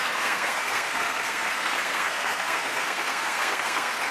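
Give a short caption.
Steady applause, an even clapping that runs on without a break.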